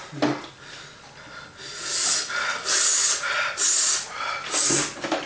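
A person blowing out hard, hissing breaths through pursed lips, four or five in a row, to cool a mouth burning from hot peppers and hot sauce. A couple of sharp knocks from a plastic jug and bottle being handled.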